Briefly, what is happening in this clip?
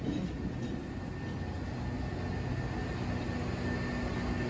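Metra commuter train arriving: bilevel gallery cars roll past and slow, wheels clacking over the rail joints.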